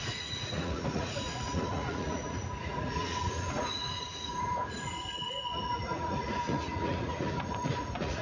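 Wheels of a Sri Lanka Railways Class S11 diesel multiple unit squealing against the rails, a steady high-pitched squeal with shorter, higher tones coming and going, over the running rumble and rattle of the train heard from its open doorway.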